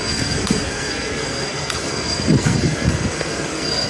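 Steady background noise of a large big-box store, an even hum and rumble, with a few soft low thumps in the second half.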